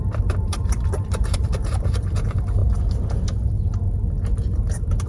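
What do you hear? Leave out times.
Baby coatimundi suckling milk from a feeding bottle.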